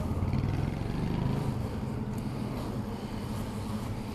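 A motorcycle engine idling with a steady low throb.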